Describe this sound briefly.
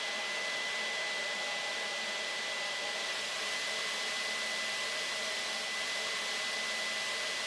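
Dyson V12 Detect Slim cordless stick vacuum running steadily with a high whine. It starts abruptly.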